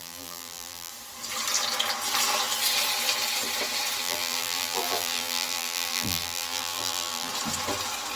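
Sarson ka saag dropped into a kadai of hot oil and browned onions, with a steady sizzle starting suddenly about one and a half seconds in. A few knocks of the ladle on the cooker and pan come before it and through it.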